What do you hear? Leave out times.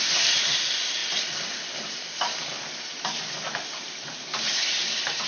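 Fried potatoes and baby corn sizzling in a stainless steel pan in a honey and Szechuan sauce glaze while a wooden spoon stirs them. The sizzle swells and eases with the stirring, with scattered light knocks of the spoon against the pan.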